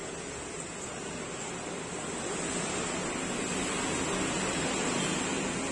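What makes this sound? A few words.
road traffic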